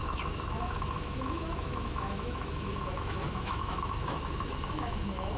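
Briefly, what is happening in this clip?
Dental suction running: a steady airy hiss with a faint high whine.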